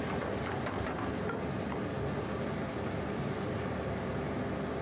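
Steel ladle stirring thick khichdi in a pan on a gas burner, with a few light knocks in the first two seconds, under a loud steady rushing kitchen noise.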